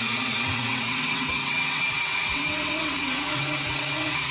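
Hand-held hair dryer running steadily, blowing hot air onto vinyl wrap film to soften it.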